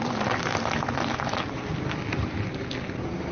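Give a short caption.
Car tyre rolling onto and crushing a whole cucumber.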